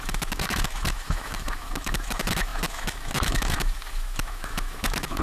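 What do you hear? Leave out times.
Rapid, irregular clatter of knocks and rattles from a downhill mountain bike and its helmet-mounted camera jolting over a rough dirt trail at speed.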